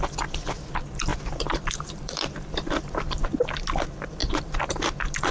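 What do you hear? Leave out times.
Close-miked eating of noodles.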